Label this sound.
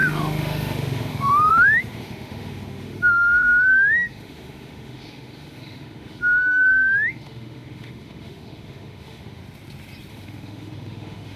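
myna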